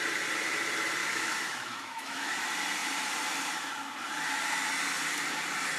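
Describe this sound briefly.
Food processor motor being pulsed while chopping a bowl of pesto.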